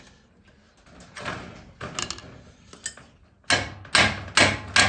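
Hammer blows on a long screwdriver driven under a spot-welded steel body-mount bracket on a truck chassis, with sharp metallic strikes. There are a few spaced hits at first, then a quick run of about five harder blows, roughly two a second, near the end. The bracket is being bashed to break its factory spot welds until it snaps off.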